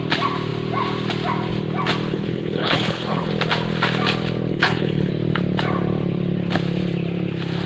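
A blade chopping through dry corn stalks: about eight sharp cuts at an uneven pace, the loudest about three seconds in. A steady low hum runs underneath.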